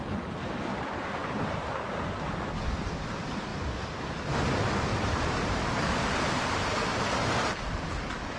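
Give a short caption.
Sea surf washing and surging through a narrow rocky gully below the cliffs, with wind buffeting the microphone.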